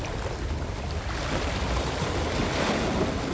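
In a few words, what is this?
waves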